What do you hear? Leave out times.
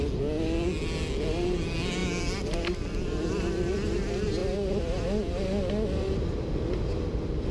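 Small youth motocross bike engine heard on board, revving hard with its pitch rising and falling again and again as the throttle opens and closes through the corners and straights, over a steady rush of wind noise. Other small motocross bikes run close by.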